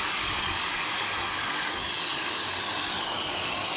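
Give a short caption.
Shop vac running steadily, sucking soot out of the exhaust back pressure sensor port on a 6.7 Cummins exhaust manifold.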